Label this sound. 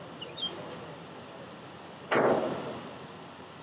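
tennis ball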